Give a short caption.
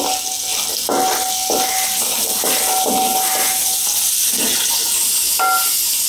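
Shallots, garlic and ginger sizzling in coconut oil in a wide metal uruli, stirred with a wooden spatula in irregular scraping strokes. A steady ringing tone comes and goes with the strokes, the sound of the uruli itself.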